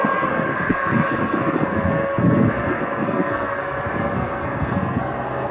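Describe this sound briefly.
Amtrak Keystone electric train, hauled by an ACS-64 locomotive, running away at speed. A steady whine sits over the rumble of the wheels, with irregular low thumps.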